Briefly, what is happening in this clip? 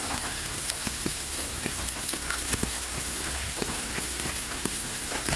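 Steady rain falling on a wet asphalt road, with many separate drops ticking through an even hiss.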